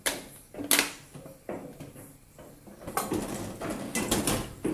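Kitchen clatter: a few sharp knocks in the first two seconds, then from about three seconds in a dense run of scraping and tapping as an aluminium saucepan of garlic and oil is handled on the gas stove.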